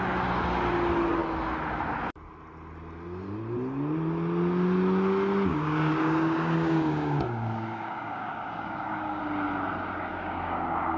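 Audi S3 saloon's turbocharged 2.0-litre four-cylinder heard in drive-bys on its exhaust before the custom catback. A steady comfort-mode pass is cut off suddenly, then a sport-mode pass follows: the car accelerates toward the listener with its revs rising and shifts up twice, the pitch dropping about five and a half and about seven and a half seconds in.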